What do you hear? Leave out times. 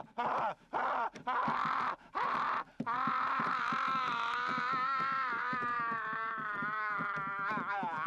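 A long, wavering moaning and wailing voice of a reanimated corpse.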